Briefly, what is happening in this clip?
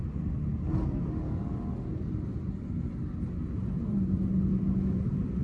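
Inside the cabin of a Dodge Challenger R/T at highway speed with the windows open.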